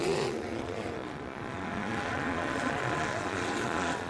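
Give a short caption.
Engines of several 4.2-litre racing powerboats running flat out, overlapping, their pitch rising and falling as the boats pass one after another.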